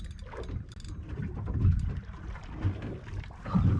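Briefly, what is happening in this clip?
Wind and water noise aboard a small fishing boat at sea.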